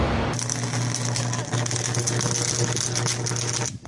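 Electrical arcing on a power line: a fast, dense crackle of sparks over a steady low buzz, starting about half a second in and cutting off suddenly at the end.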